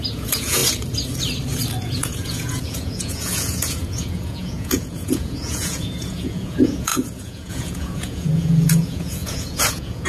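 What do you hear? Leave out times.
Irregular crisp snaps and leafy rustling as tender sweet potato shoots are broken off by hand.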